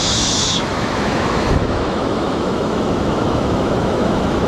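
Mountain stream rushing steadily over rocks and a small cascade close by. A brighter, higher hiss rides on it for about the first second.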